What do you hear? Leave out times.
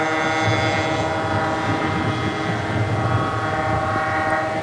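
Twin DLE 20 single-cylinder two-stroke gasoline engines of a radio-controlled Cessna 310 model plane droning steadily in flight overhead.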